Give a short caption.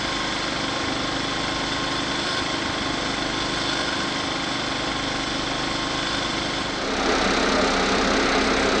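Fire engines' engines running steadily at idle.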